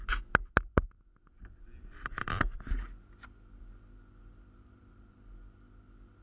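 Sharp clicks and knocks of a hand handling the camera on its mount, then a short rustling scrape about one and a half seconds in. After that only a faint steady electrical hum remains.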